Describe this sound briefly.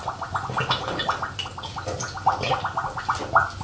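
Vinegar glugging out of an upturned plastic bottle into the balloon on its neck.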